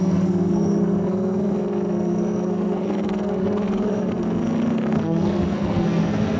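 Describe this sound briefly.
DJI F450 quadcopter's brushless motors and propellers whining steadily, heard through the onboard action camera's microphone.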